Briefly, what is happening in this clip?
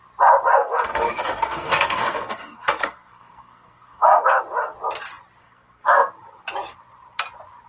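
An animal calling in short, loud cries, about a dozen at irregular intervals, with light clinks of a spatula against the cooking pan.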